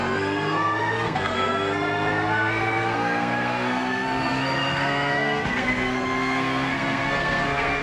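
BMW Z4 GT3 race car's V8 at full throttle, heard from inside the cockpit. Its pitch climbs through the gears, with quick upshifts about one and a half seconds in and again about five and a half seconds in. Near the end the revs fall through a few quick downshifts as it slows.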